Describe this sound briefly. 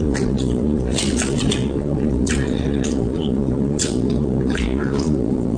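Wet, close-up eating sounds: chewing, lip smacks and sucking on seafood-boil shellfish in butter sauce, with irregular short clicks and squishes as fingers pick through the food in a glass bowl, over a low steady hum.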